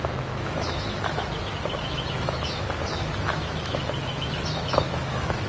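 Two people walking on a gravel path, their footsteps landing as irregular short crunches, while birds sing in short repeated chirping phrases.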